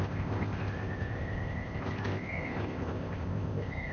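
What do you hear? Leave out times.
A boat engine running steadily across the harbour, a low even drone, with light wind on the microphone.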